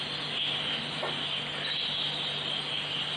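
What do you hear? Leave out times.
Insects chirping in a steady, high-pitched trill, over a low steady hum, with a few faint light taps.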